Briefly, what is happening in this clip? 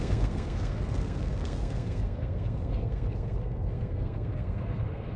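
An explosion.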